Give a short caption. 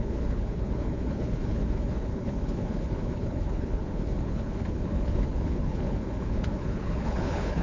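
Steady low rumble of engine and road noise from a moving road vehicle, heard from inside the cabin.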